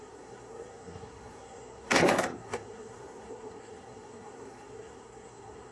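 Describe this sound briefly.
Hood of a 1960 Ford Thunderbird released and popping up onto its safety catch.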